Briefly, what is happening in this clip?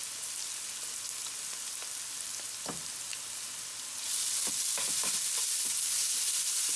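Diced onion, bell pepper and jalapeño sizzling in hot oil in a nonstick pan.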